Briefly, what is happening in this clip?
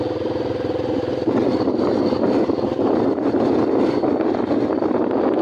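Motorcycle engine running while riding along, with wind rushing over the microphone.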